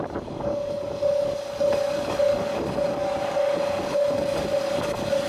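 Kanto Railway KiHa 5000 diesel railcar passing close by, its wheels clacking over the rails and getting louder a second or two in. A level crossing bell rings on with a steady, repeating ding.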